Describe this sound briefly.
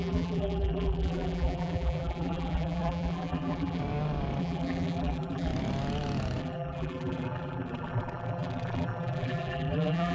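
Direct-drive dirt kart engine heard from on board, running hard through most of a lap. The revs climb on the straights and fall away into the corners several times.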